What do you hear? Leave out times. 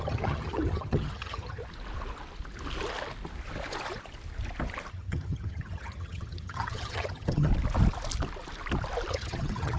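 Wind buffeting the microphone with water splashing and lapping.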